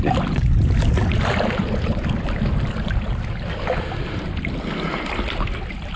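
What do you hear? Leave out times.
Sea water lapping and washing against a rocky shoreline.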